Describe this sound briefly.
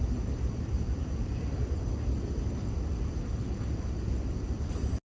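Outdoor ambience: steady high chirring of insects such as crickets over a low rumble.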